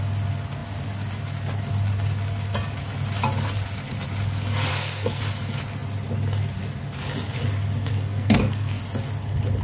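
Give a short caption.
Broccoli and straw mushrooms sizzling in a steel wok as a wooden spatula stirs and tosses them in their oyster-sauce seasoning.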